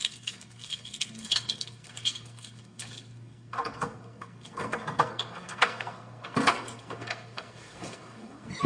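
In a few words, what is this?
walking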